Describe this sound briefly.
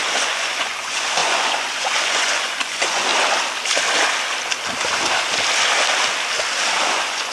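Small waves washing in the shallows of a beach.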